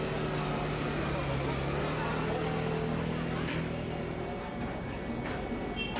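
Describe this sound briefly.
Busy noodle-shop kitchen ambience: indistinct voices over a steady low hum.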